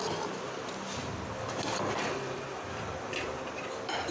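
Tableware being handled on a table: several light, separate knocks and clicks spread over a few seconds.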